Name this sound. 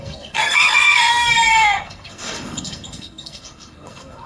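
rooster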